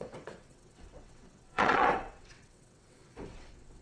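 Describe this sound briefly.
Cups and small objects knocked and set down on a tiled kitchen counter.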